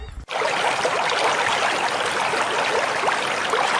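Running water: a steady rushing with many small splashes and short bubbling chirps, starting abruptly about half a second in.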